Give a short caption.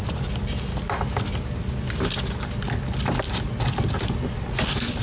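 Small clicks and taps from handling a plastic PowerCon connector and a screwdriver at a desk.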